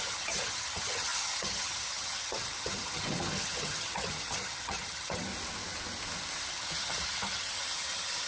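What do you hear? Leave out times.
Spinach, onion and tomato frying in oil in a metal pot.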